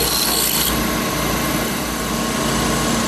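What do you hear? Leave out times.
Hafco BM-63VE milling machine spindle running while a drill bores into a hardened lathe chuck jaw.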